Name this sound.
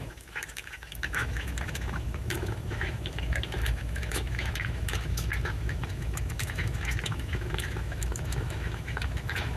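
clicks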